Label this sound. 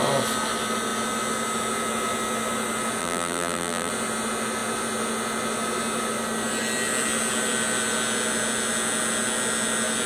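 heat gun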